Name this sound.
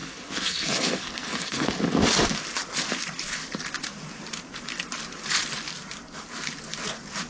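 chicken wire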